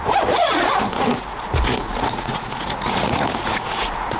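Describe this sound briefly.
Zip on a paddleboard's fabric stowage bag being pulled closed in several short pulls.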